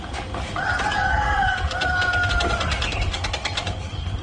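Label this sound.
hamster wheel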